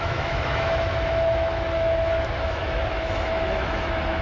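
British Airways Boeing 777-236ER's GE90 turbofan engines at take-off power as the airliner rolls for take-off. It is a loud, steady rumble with a humming fan tone over it.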